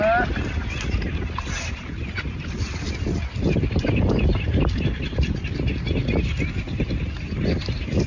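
A long stick scraping and poking through a smouldering pile of burnt straw and ash as the roasted eggs are raked out: irregular soft knocks and rustles, thickest from about three and a half seconds in.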